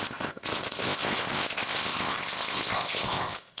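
Thin plastic parts bag crinkling and rustling as it is handled and opened, with a brief break about half a second in and a short pause near the end.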